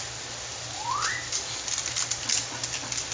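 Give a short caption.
Chicken pieces sizzling in a wok as the last of their liquid cooks off.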